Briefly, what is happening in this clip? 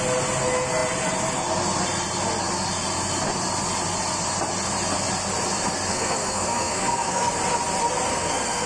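Large sawmill band saw running steadily while a log is pushed through the blade, a continuous machine noise with a strong high hiss.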